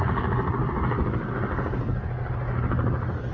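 Robinson R44 helicopter flying past, its two-bladed main rotor beating and its six-cylinder Lycoming piston engine running in a steady drone.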